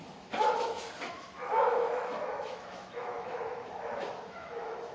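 Shelter dogs barking, several barks about a second apart, echoing off the kennel's block walls.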